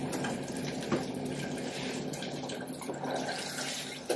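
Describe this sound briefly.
Plastic bag rustling and crinkling as hands rummage in it, with small clicks, over a steady low hum.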